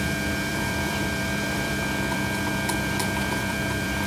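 Steady low electrical hum of room tone, with two faint ticks about three seconds in and a brief soft rustle near the end.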